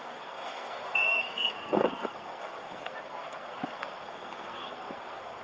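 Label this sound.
referee whistle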